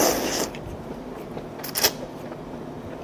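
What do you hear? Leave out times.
A person eating stir-fried instant ramen noodles.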